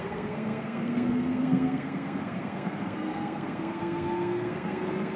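Jubilee line tube train (1996 Stock) accelerating, its traction motors whining in several tones that rise slowly in pitch over the rumble of the carriage.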